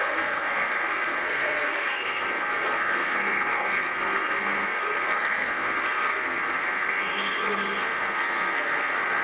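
Waterfall: a steady rush of falling water.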